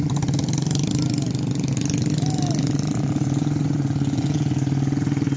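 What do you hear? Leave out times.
Trail motorcycle engines running at a fairly steady speed.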